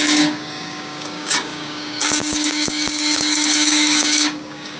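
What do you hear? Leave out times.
Metalwork on a tractor's chain-mesh bumper guard: scattered metallic clicks and clinks.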